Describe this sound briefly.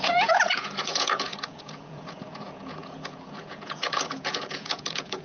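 Hard plastic parts of a take-apart toy bulldozer clicking and knocking as they are handled and screwed together with a toy screwdriver: scattered sharp taps, irregularly spaced.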